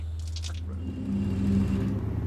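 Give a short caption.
A low, steady rumbling drone.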